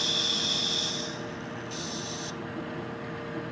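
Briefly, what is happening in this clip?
A metal lathe boring ductile iron with a carbide boring bar.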